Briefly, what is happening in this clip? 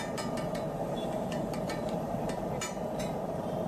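Metal spatula clanking and scraping on a large flat iron griddle as a heap of scrambled egg bhurji is tossed and turned.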